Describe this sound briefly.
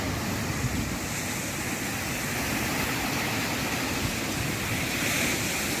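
Ocean surf breaking and washing up a sandy beach.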